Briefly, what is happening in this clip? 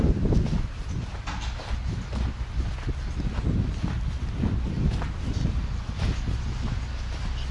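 Footsteps on snow, a run of uneven soft knocks, under wind rumbling on the microphone.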